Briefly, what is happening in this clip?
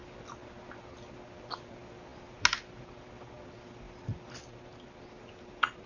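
Close-miked chewing of frog adobo and rice.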